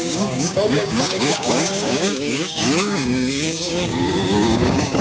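Several 85cc two-stroke motocross dirt bikes running on the track, their engines revving up and dropping back over and over as they ride the jumps.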